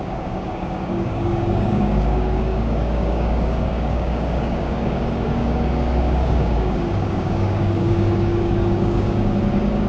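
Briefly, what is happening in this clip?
Irisbus Agora L articulated city bus heard from inside its cabin: the engine and drivetrain run with a steady low rumble and drone.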